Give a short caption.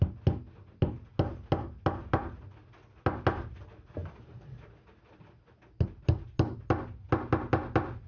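Claw hammer tapping wooden dowels into screw holes in a wooden board, driving the plugs in over the screw heads. Two quick runs of sharp taps.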